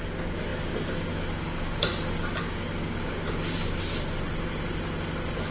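Steady low machine hum, with a single metallic click about two seconds in and two short hisses near four seconds while a charging hose's brass fitting is screwed onto a refrigerant cylinder valve.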